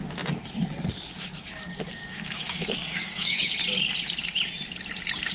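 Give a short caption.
A few light knocks as the tap is worked.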